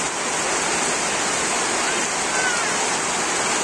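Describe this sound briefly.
Heavy monsoon rain pouring steadily on corrugated tin roofs and a waterlogged yard, a dense even hiss with no letup.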